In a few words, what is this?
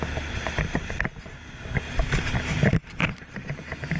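fire truck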